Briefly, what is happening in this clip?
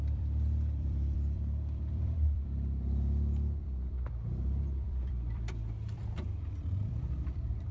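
Car engine running quietly at idle with small clicks and rattles.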